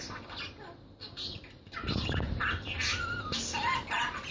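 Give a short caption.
Budgerigar chattering and warbling in quick short chirps.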